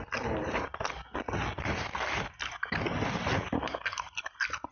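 A person chewing food close to the microphone: a steady run of wet mouth clicks and crunches.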